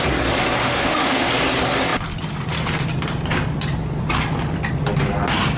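Shower spray running as a steady hiss, cutting off abruptly about one and a half seconds in. Then light crinkling and clicking of an aluminium foil tray and its foil cover being handled, with a few sharper taps near the end.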